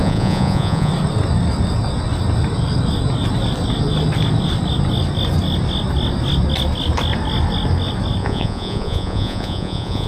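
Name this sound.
crickets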